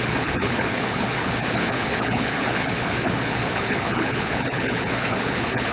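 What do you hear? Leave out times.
Tractor engine and belt-driven grain auger running steadily, carrying wheat up the tube and pouring it into a gravity wagon.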